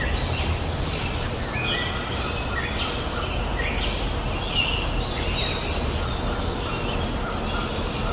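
Birds chirping, short high notes coming several times half a second in overlapping calls, over a steady low rumble.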